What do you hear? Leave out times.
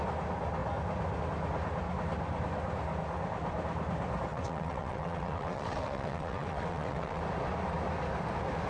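Indian Railways LHB coach running at speed: a steady rumble of wheels on rail, with some clickety-clack over the track.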